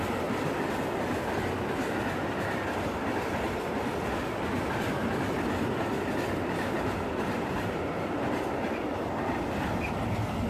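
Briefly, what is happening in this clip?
Freight train hauled by a DB electric locomotive passing close by, its tank and goods wagons rolling over the rails with a steady clatter and clickety-clack of wheels over rail joints.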